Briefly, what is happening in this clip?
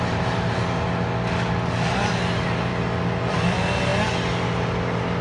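Mobile crane's diesel engine running steadily with an even drone.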